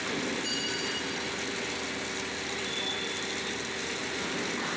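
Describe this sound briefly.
Steady machinery hum and noise of a railway wagon workshop.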